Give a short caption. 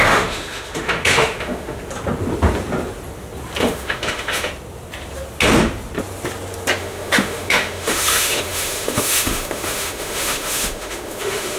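A Humvee's diesel engine running loudly as the truck is driven up close.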